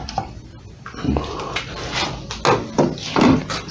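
Plastic clicks and knocks from a VW Golf's door mirror housing as its cover is being prised off by hand, with a few sharp clicks in the second half, the loudest near the end.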